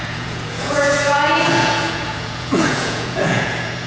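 A person's voice: one drawn-out vocal sound lasting about a second, starting about a second in, then fainter short voice sounds, over a steady low hum.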